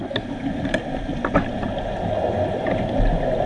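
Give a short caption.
Muffled underwater rushing and gurgling in a scuba diving pool.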